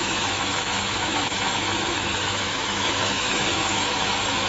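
Cabbage-and-carrot Manchurian batter balls deep-frying in hot oil in a kadhai: a steady, faint sizzle with a few small pops.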